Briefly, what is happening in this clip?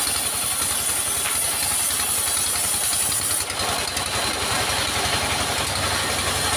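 Engine-driven sawmill band saw running steadily while its blade rips a log lengthwise. The sound grows louder and quieter several times.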